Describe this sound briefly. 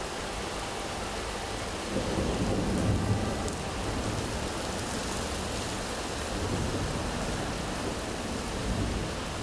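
Steady rain falling, with low rolling thunder.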